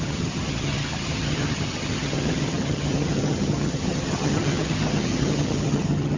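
Ocean surf breaking over near-shore rocks and washing in, a steady rush of waves, with wind buffeting the microphone.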